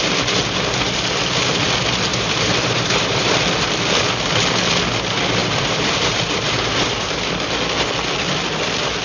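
Heavy thunderstorm rain pelting the car's roof and windshield, a dense steady hiss heard from inside the cabin, over the low hum of the car driving.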